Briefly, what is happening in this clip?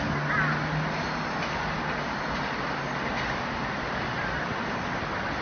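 A Seoul Metro electric train moving slowly over the junction tracks.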